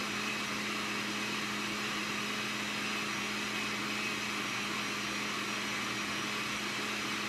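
Countertop blender running steadily at one speed, its motor giving an even hum under a constant whirr.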